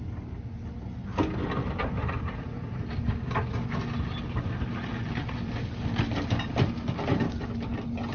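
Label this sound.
backhoe loader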